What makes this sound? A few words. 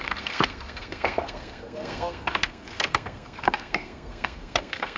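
hand saw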